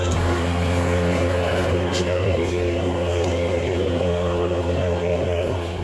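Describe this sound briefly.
Tracked skid steer's engine running steadily with a low hum.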